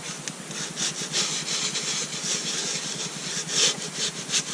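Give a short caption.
Quick back-and-forth rubbing strokes by hand on a rusty tin box lid.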